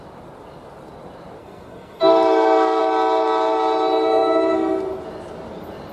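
An NJ Transit commuter train's air horn gives one long blast of about three seconds as the train approaches the station. The blast starts about two seconds in, sounds several notes at once as a chord, and fades out.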